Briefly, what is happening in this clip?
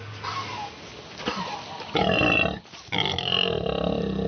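Domestic pig grunting close up.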